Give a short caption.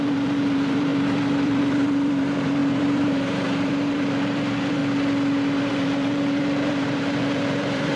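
Billy Goat Z3000 stand-on blower's 35 hp Briggs & Stratton engine and fan running at a steady high speed.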